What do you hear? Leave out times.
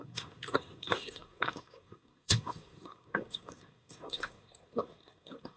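A person chewing and biting food close to a lapel microphone: irregular wet clicks, smacks and crunches.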